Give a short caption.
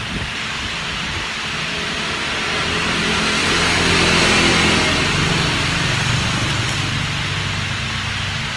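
Passing motor traffic.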